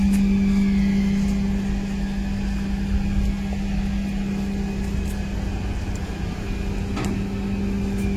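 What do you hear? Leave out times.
Steady machine hum: one constant tone over a low rumble, with a few faint clicks.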